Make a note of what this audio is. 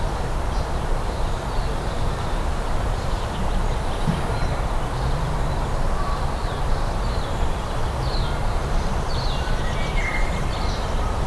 Soundscapes > Urban
Recorded 15:06 24/12/25 In this ambience are mainly tuis and chaffinches, but also greenfinches, silvereyes, fantails etc. There’s some distant traffic and a playground where some drum sound comes from throughout the recording. Also two dog walkers, and a bit of wind in the middle. Zoom H5 recorder, track length cut otherwise unedited.